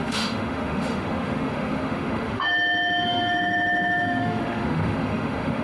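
A single bell-like ding from a chime in the train's driver's cab, two and a half seconds in, ringing out over about two seconds. Under it runs the steady running noise of the Sprinter train, with a short click under half a second in.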